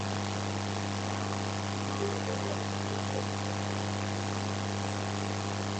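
Steady electrical hum with a stack of higher tones over an even background hiss, unchanging throughout.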